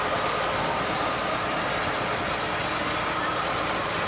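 Large vehicle's engine idling steadily, heard beside the open cab door.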